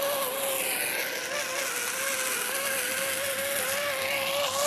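Electric bubble blower's small motor and fan running with a steady buzzing whine, its pitch wavering slightly over a hiss of air. It cuts off suddenly at the end.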